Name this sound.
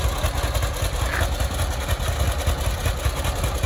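tractor engine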